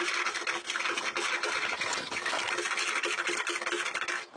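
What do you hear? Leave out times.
A cat scratching and pawing at paper in a toilet-training seat, in scattered soft scrapes and taps.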